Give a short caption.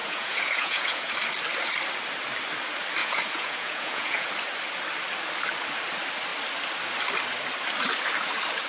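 Creek water running steadily, with irregular splashes as a Rhodesian Ridgeback wades and bounds through the shallow pool.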